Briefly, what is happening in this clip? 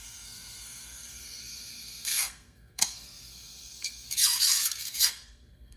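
The exposed motor of a dismantled Oral-B electric toothbrush runs with a steady buzz.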